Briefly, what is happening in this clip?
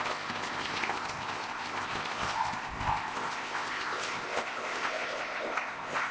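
Hockey crowd clapping, with many overlapping voices and short sharp claps throughout.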